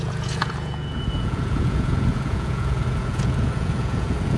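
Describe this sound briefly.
Car engine idling close to the ground, a steady low hum, while a tyre rolls slowly over objects on wet pavement.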